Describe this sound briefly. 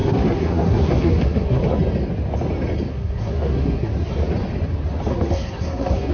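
Freight train of open-top coal cars rolling past at close range: a continuous rumble and rattle of the cars with the clickety-clack of wheels over the rail joints.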